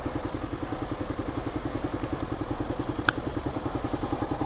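Yamaha Mio MXi 125 scooter's single-cylinder four-stroke engine idling with an even, fast pulse, and a single sharp click about three seconds in.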